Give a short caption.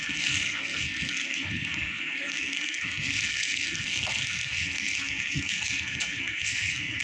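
Plastic carrier bag and aluminium foil crinkling and rustling as they are handled and unwrapped.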